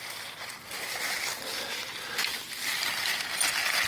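Footsteps crunching and rustling through dry fallen leaves, growing louder, with one sharp click about halfway through.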